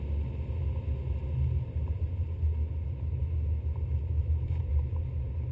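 Dodge Viper GTS's V10 engine running low and steady, heard from inside the cabin.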